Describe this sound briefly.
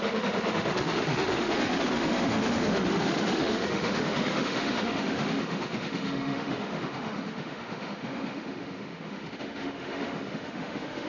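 Steam locomotive 3526, a NSW C35 class 4-6-0, approaches and passes close by under steam.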